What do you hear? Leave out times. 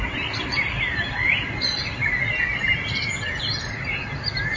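A dense chorus of small songbirds chirping and trilling over one another.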